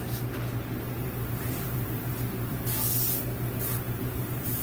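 Airbrush spraying paint in short hissing bursts, the longest and loudest about three seconds in.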